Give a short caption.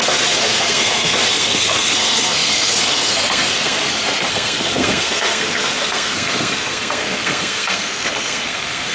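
British Railways Standard Class 9F 2-10-0 steam locomotive arriving.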